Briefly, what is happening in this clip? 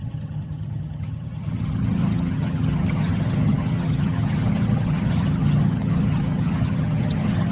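Small outboard motor on an inflatable boat running steadily under way.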